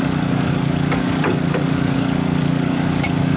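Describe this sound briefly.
A small engine drones steadily throughout, with light ticks and scrapes over it from a hand brush scrubbing the engine-bay plastics.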